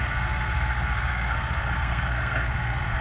Soundscapes > Nature
Drilling next door 09/02/2021
Attempt to drill for new water next door